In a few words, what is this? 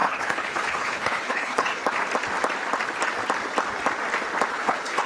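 applause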